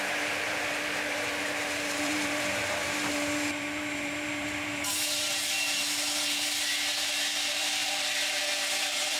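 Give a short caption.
KP58 horizontal circular sawmill, its pair of horizontal circular blades driven by two electric motors, running with a steady hum.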